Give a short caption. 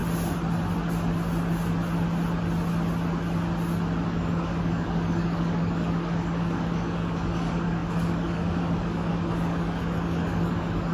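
Steady mechanical hum with a constant low tone over an even hiss, like a running fan or air conditioner.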